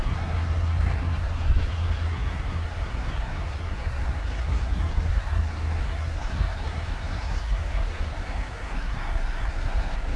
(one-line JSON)
{"title": "all the mornings of the ... - sept 1 2013 sunday", "date": "2013-09-01 09:01:00", "latitude": "46.56", "longitude": "15.65", "altitude": "285", "timezone": "Europe/Ljubljana"}